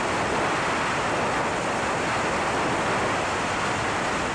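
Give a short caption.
Steady rush of freefall wind blasting over a helmet-mounted camera microphone, with a few brief dips.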